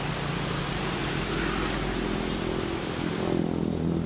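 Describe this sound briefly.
Komatsu long-reach excavator's diesel engine working under load.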